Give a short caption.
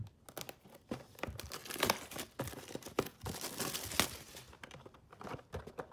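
Clear plastic shrink-wrap being torn and crinkled off a cardboard trading-card box.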